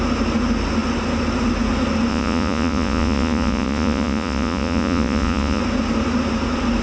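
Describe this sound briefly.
Light aircraft's engine and propeller running at a steady drone in level flight, with wind rushing over the camera.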